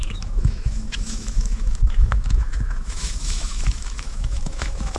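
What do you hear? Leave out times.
Long-handled shovel and hoe chopping and scraping into dry, stony earth, with irregular knocks and scrapes and a few louder strikes. A steady low rumble runs underneath.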